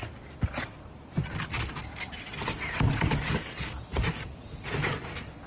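Paper-pulp egg crates being pushed and packed tightly together in a plastic bin, giving irregular scraping and rustling with scattered knocks. The loudest knock comes about two and a half seconds in.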